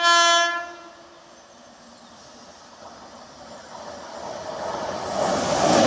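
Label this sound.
train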